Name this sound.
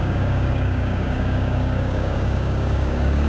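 ATV engine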